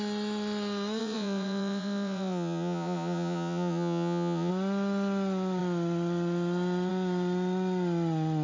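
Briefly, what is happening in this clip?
Husqvarna 560 XP two-stroke chainsaw with an Oregon .325 ripping chain, revving up from idle and running at full throttle while cutting wood, its pitch sagging and recovering under the load.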